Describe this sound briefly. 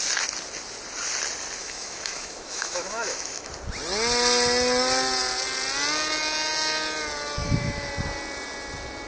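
Radio-controlled flying-wing model plane's motor and propeller.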